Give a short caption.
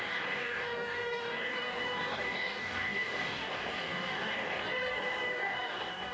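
Dutch level-crossing warning bells ring steadily.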